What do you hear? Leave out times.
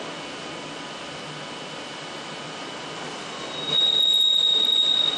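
Electric multiple-unit passenger train pulling out of the station, its wheels squealing on the curving track in several high-pitched bursts over the rumble of the carriages.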